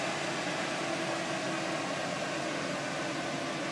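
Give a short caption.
Chassis dynamometer rollers and the Volkswagen Golf's drive wheels spinning down after a run: a whirring whine that slowly falls in pitch and fades.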